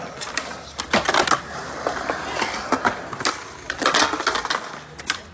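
Skateboards hitting and rolling on concrete ledges and ground: a run of sharp clacks and slaps from boards popping, landing and falling. The loudest clusters come about a second in and about four seconds in.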